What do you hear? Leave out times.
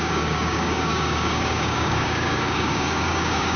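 A UD Quester 280's GH8E diesel engine running steadily, with a constant low drone.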